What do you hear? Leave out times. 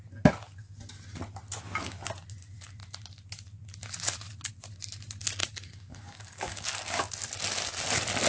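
Zip-top plastic bag crinkling and rustling in on-and-off bursts as a stack of trading cards is handled inside it.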